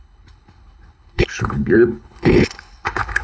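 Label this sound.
lighter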